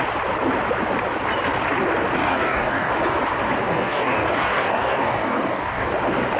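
A steady rushing noise, with faint small knocks in it.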